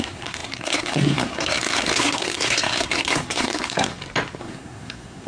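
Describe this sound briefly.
A plastic gashapon capsule clicking open.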